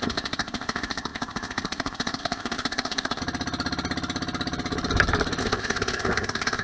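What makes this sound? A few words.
boat engine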